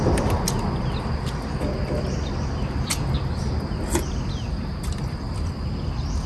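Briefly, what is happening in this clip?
Forest ambience.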